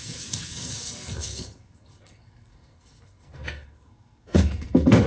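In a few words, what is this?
water tap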